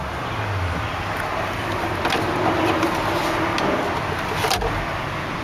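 2009 Hummer H2 glove box clicking open and, about two and a half seconds later, its lid snapping shut with a louder click, over a steady hum in the cabin.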